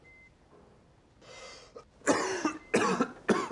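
A man coughing: a sharp breath in about a second in, then three hard coughs in quick succession near the end.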